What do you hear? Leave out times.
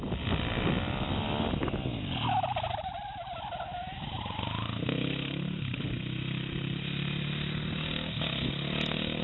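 Supermoto motorcycle engine revving hard as it rides around a track, its pitch climbing and dropping with the throttle and gear changes.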